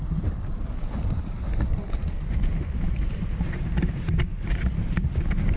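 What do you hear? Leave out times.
Mountain bike ridden fast down a dirt forest trail: a steady low rumble of wind on the microphone, with tyres on dirt and frequent sharp clicks and rattles from the bike going over roots and bumps.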